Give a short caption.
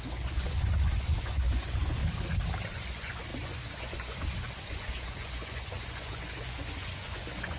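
Small rock waterfall running steadily into a backyard koi pond, a constant hiss of falling water.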